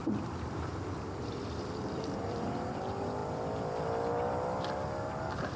Cimetière de Niévroz, Niévroz, France - Cemetary ambience
Distant bells, footsteps.
Tech Note : Sony PCM-M10 internal microphones
France métropolitaine, France, 23 July 2022